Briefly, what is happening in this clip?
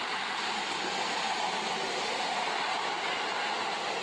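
Two Seibu 6000 series electric commuter trains running past each other on double track.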